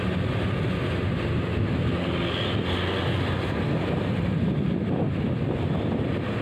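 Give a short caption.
Steady engine hum and tyre-on-road noise from vehicles driving on a road behind a coach bus, holding an even pitch without sharp events.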